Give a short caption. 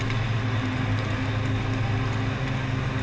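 Wind-driven ember shower blasting a house in a fire test.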